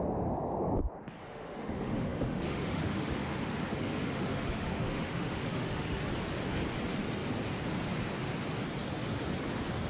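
Whitewater rapids rushing and splashing around a river kayak. The sound is muffled and heavy at first, dips suddenly about a second in, and then becomes a steady, full rush of white water.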